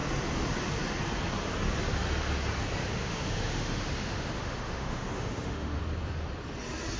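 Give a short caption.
City street traffic noise: a steady wash of passing vehicles.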